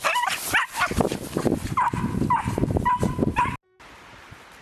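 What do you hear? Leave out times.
Westie puppies barking and yipping excitedly in quick, repeated short calls while bounding through deep snow.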